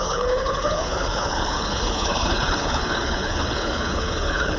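Traxxas TRX-4 RC crawler's electric motor and geared drivetrain whining, the pitch gliding up and down with the throttle, over a steady hiss.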